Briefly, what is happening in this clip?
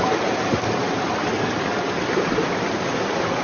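Steady rush of flowing water from a rocky stream, an even hiss with no breaks.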